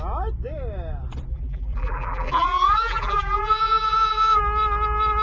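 CB radio speaker carrying an on-air transmission: quick rising and falling chirps, then a long wailing tone that rises, holds steady for about three seconds and starts to fall, like a siren.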